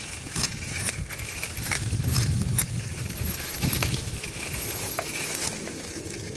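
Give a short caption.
Ka-Bar knife blade chopping and scraping side twigs off a freshly cut sapling, amid the crackle of dry undergrowth. It is an irregular run of sharp clicks and snaps over rustling.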